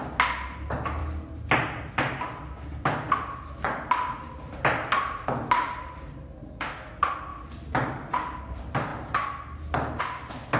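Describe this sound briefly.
Table tennis rally.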